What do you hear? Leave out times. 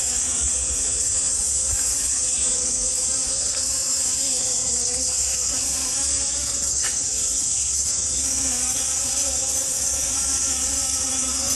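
Honeybees buzzing in flight around flowers.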